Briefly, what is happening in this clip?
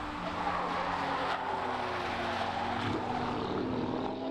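Several track cars accelerating past one after another, engines revving up through the gears with repeated upshifts. Each car swells and fades as it goes by, with tyre and wind rush under the engine note.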